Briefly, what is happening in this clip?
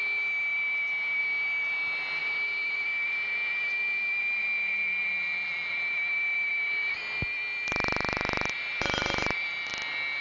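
Steady high-pitched whine of a jet turbine.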